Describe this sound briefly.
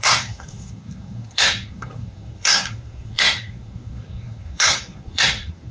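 Wall light switch clicked off and on repeatedly, about eight sharp clicks, several in quick pairs, switching a homemade LED panel light. A faint low hum runs underneath.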